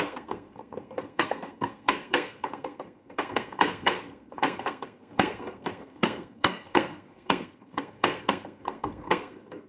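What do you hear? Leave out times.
Chicken being mixed by hand in a glass bowl.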